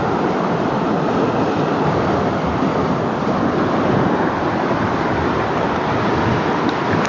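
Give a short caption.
Steady rush of a shallow mountain trout stream running over rocky riffles.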